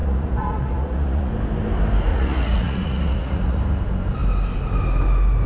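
Busy road traffic with a steady low rumble of engines and tyres. A car horn toots briefly at the start and again about half a second in, and faint high tones sound in the second half.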